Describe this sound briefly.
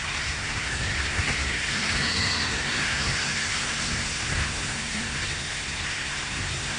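Model diesel multiple unit running along the layout's track: a steady hiss of the wheels and motor.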